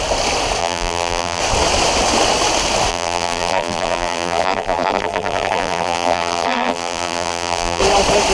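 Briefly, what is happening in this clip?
Water rushing and splashing along a sailboat's hull under way, mixed with gusty wind noise on the microphone. Indistinct crew voices come through at times.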